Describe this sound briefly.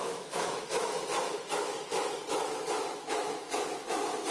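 Narrow gauge steam locomotive working.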